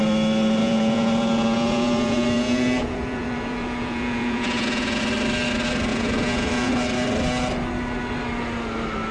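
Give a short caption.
50cc motorcycle engine running under way at a steady buzzing note.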